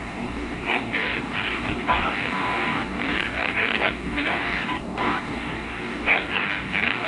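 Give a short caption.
Static hiss with bursts of crackling heard over a 900 MHz cordless phone handset, a sign of radio interference on the cordless link.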